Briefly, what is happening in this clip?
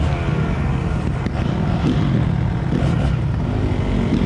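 Motorcycle engines running and revving while riding, their pitch rising and falling again and again over a steady rush of noise.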